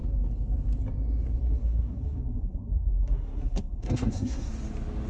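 Steady low rumble inside a car. About three and a half seconds in there is a click, and then the power window motor whines as a side window rolls down.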